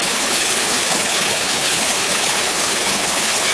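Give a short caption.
Small waterfall spilling down a rock face, an even, unbroken rush of splashing water.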